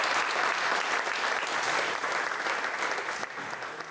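Audience applauding at the end of a lecture: many hands clapping together, dense and loud, thinning somewhat near the end.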